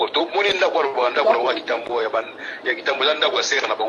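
Speech only: a person talking continuously, with no other sound standing out.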